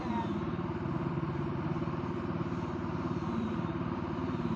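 A small engine running steadily nearby, an even fast pulse over a low hum that holds level throughout.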